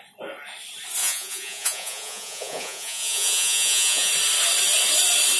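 Jackfruit pieces and water tipped from a plastic bowl into a metal pot on the stove. A couple of light knocks come first, then a steady hissing splash starts about halfway through.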